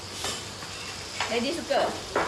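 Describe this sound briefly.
Beef sizzling on a hot barbecue griddle, a steady hiss, with a few sharp clicks and taps of cooking utensils on the pan.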